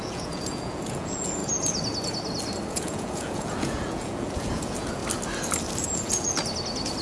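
A small songbird sings the same short phrase twice, a high series of quick notes stepping downward over about a second and a half, over a steady outdoor background noise with faint scattered clicks.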